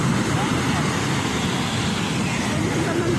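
Steady wash of ocean surf on a beach, mixed with wind on the microphone, with faint voices in the background.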